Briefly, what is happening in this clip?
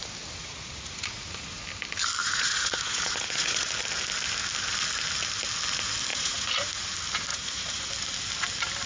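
Steak frying in a hot clay pan over a campfire.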